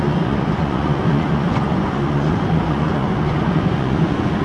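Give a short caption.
Steady airliner cabin noise during the descent on final approach: a constant rush of engines and airflow with a low hum.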